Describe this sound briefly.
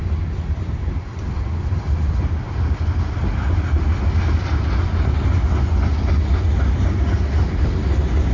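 Loaded coal hopper cars of a CSX freight train rolling past.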